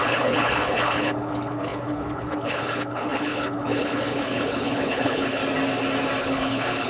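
Wood lathe running steadily as a hollowing tool scrapes out the inside of a spinning cedar blank, with a constant motor hum under the cutting. The scraping hiss drops out briefly twice in the first half.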